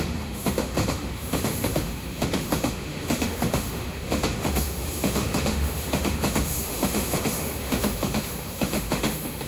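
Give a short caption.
A railway train running past on the track, its wheels giving a steady, loud run of rapid knocks on the rails.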